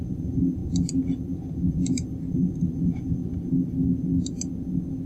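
Computer mouse clicked four times, each click a quick press-and-release pair of ticks, over a faint low steady hum.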